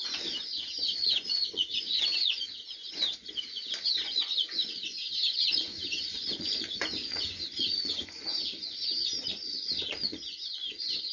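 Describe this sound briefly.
A flock of young chicks peeping constantly, many short, high, falling peeps overlapping, with occasional wing flutters and scuffling.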